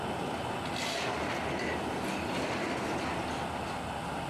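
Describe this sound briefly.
Ludlum Model 19 micro-R meter's speaker crackling with a dense, steady stream of rapid clicks, the count rate so high that the needle is pegged on the 25 scale: a gamma source sits just behind the steel it is held against.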